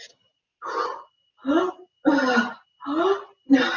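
A woman breathing hard through a cardio exercise: about five short voiced exhales in a steady rhythm, roughly one every 0.7 seconds.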